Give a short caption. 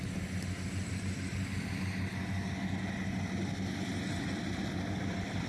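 Engines running steadily.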